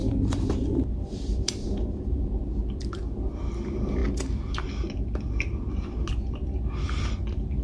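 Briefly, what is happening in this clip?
A person chewing a small bite of homemade apple jelly close to the microphone: irregular small wet mouth clicks.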